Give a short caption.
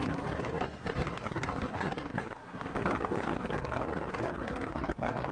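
Steady rushing road and wind noise from a moving car, with wind buffeting the microphone.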